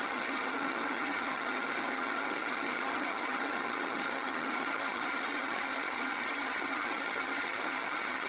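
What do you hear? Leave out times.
Homemade Tesla-style coil running steadily while charging a 12-volt battery: a loud, unbroken static hiss with a buzz and several steady tones laid through it.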